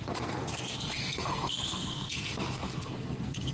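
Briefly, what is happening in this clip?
Tennis rally on a hard court.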